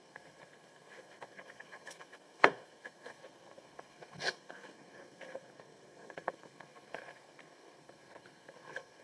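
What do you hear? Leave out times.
Hands handling a small clip-on microphone, its wire and plastic interior trim: scattered light clicks, taps and rustles.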